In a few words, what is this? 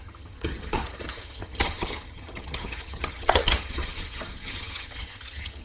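plastic wrap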